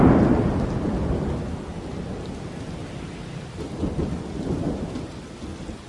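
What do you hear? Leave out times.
Thunder.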